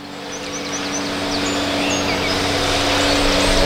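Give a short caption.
Outdoor ambience fading in from silence: small birds chirping in quick short calls over a steady low hum and a faint even hiss.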